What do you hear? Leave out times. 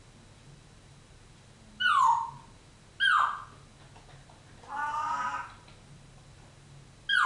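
African grey parrot vocalizing.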